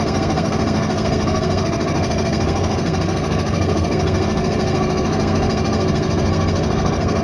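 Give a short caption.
Interior running sound of a JR 211 series electric multiple unit at steady speed: a steady, unchanging whine of several pitches over the rumble of wheels on rail.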